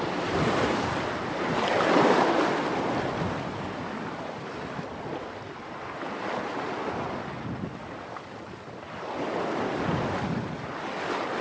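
Wind and sea water rushing past a sailing yacht moving under sail alone, with wind buffeting the microphone. The rush swells about one and a half seconds in, eases off, and builds again near the end.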